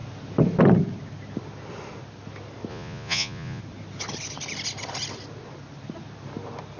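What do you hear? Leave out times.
Handling noises on a nitro RC truck, with no engine running.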